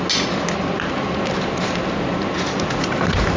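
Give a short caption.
Small metal clicks of a screwdriver on the click-spring retaining screw and metal parts of a Daiwa BG40H reel's side plate as the screw is tightened.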